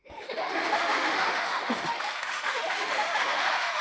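Studio audience applauding, a steady even clapping that starts about a third of a second in after a moment of silence.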